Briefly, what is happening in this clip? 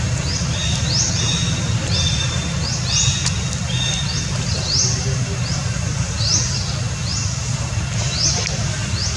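Outdoor ambience.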